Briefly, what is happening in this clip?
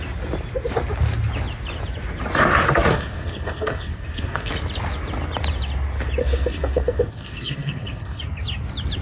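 Chickens in a pen.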